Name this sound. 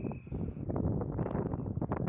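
wind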